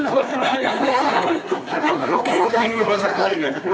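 Several people talking over one another in overlapping, lively conversation: crowd chatter.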